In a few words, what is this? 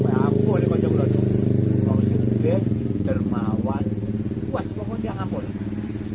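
motorcycle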